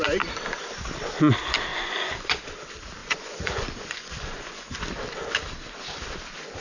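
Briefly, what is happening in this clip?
Footsteps and trekking-pole tips striking a rocky dirt trail make a steady run of light clicks and crunches.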